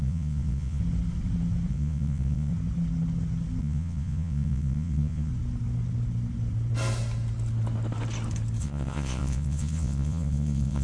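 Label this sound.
vehicle engine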